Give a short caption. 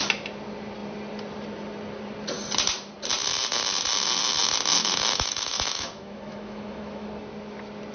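Arc welder tack-welding a catalytic converter into a steel exhaust pipe.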